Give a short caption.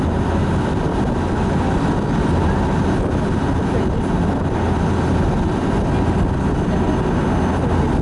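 Excursion boat's engine running steadily under way: a continuous low drone with a steady rushing noise over it.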